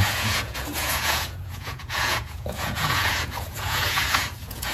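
Cloth rag wiped back and forth across the face of a new flywheel on a VW air-cooled engine, in repeated rubbing strokes. It is cleaning the protective anti-rust film off the flywheel with brake cleaner, so that the clutch won't slip.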